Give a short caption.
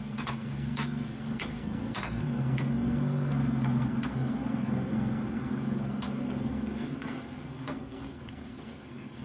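Puris deep-frying in hot oil in a metal pot.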